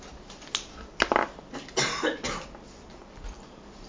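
Whiteboard marker drawn across a whiteboard: several short scratchy strokes, bunched in the first half, as a set of axes and a curve are sketched.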